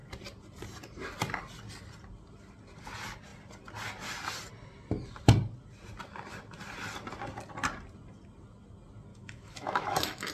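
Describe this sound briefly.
Packaging handled by hand: plastic wrap and a cardboard box rustled, slid and opened, with scattered knocks of things set down on a wooden table.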